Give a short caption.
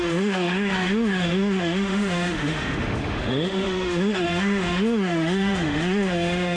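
KTM SX 125 single-cylinder two-stroke motocross engine revving hard under throttle, its pitch wavering rapidly up and down with the throttle.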